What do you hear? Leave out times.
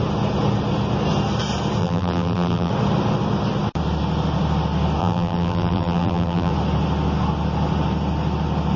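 Cummins ISL9 straight-six diesel engine of a Gillig low-floor bus idling steadily, heard from inside the passenger cabin.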